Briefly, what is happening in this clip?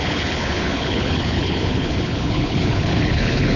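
Street ambience.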